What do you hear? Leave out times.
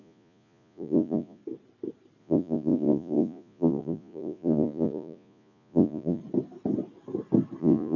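Distant fireworks booming in a rapid barrage at the climax of the show: clusters of low, dull thuds and rumbles follow one another closely, with two short lulls.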